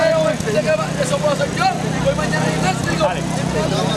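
Many voices talking over each other as crowd chatter, with no single voice standing out, over a steady low hum.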